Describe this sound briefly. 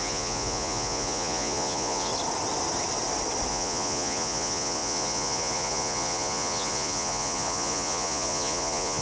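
Evening insect chorus in grassland: a steady, high, unbroken trilling, with a few faint short chirps over it.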